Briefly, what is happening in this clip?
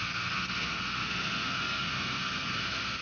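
Motorcycle engine running at road speed.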